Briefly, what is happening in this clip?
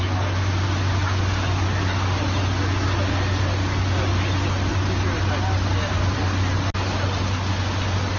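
Fire engine pumps running with a steady low drone under a broad wash of noise from water streams hitting the fire.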